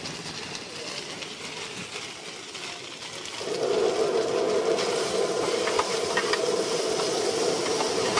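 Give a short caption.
Radish cake and bean sprouts sizzling on a large flat iron wok while a metal spatula scrapes and turns them, with sharp scraping clicks.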